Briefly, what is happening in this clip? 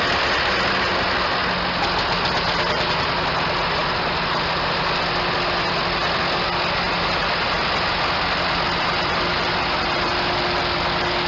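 Vintage steel-wheeled tractor's engine running steadily, loud and close.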